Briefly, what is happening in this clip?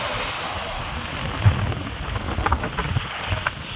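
Sea surf washing over a rocky shore, mixed with wind rumbling on the microphone.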